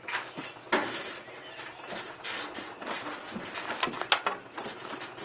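Irregular clanks and knocks from a compact diesel tractor being unloaded from a trailer by hand, with its engine not running because the battery is dead. The loudest knock comes right at the start.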